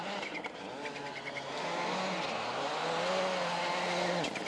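Ford Focus WRC rally car's engine revving hard on a snow stage, its note rising and falling with the throttle, held high for about a second and a half, then dropping sharply near the end with a few cracks as the driver lifts off.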